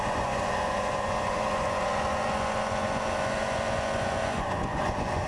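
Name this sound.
motorcycle engine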